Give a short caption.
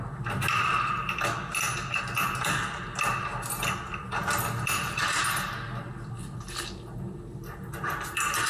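Kwikset deadbolt being worked with its key: a quick run of metallic clicks and key-ring jingles as the key goes in and turns the bolt to lock and unlock.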